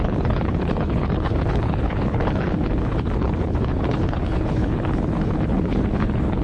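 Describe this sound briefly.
Motorboat under way: its engine running at a steady pitch, with wind buffeting the microphone.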